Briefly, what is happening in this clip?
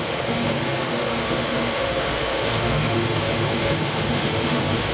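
Table saw running and ripping a wooden board lengthwise: a steady motor hum under the noise of the blade cutting through the wood.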